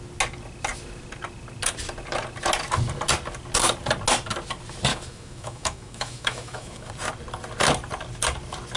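Irregular small plastic clicks and taps as the stabilizer legs of a Playmobil 5362 ladder truck toy are swung out and set by hand, with two sharper clicks about three and a half and four seconds in.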